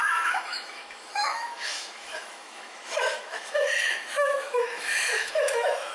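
A woman and an elderly man laughing together. The laughter is loud at first and dies down within about a second, then a fresh bout of short, falling chuckles starts about three seconds in.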